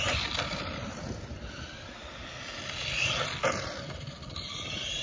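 Electric RC truck running on asphalt: a thin motor whine over tyre noise, swelling about three seconds in and again near the end as the truck drives closer.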